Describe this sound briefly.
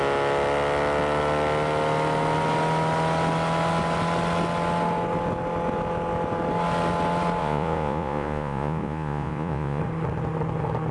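Ford 2.0 Zetec four-cylinder engine in an MG Midget driven hard on track.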